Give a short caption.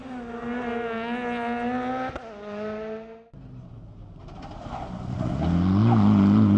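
Rally car engines revving hard on a tarmac stage. The pitch climbs and drops back with each gear change, in several separate passes that cut sharply from one to the next.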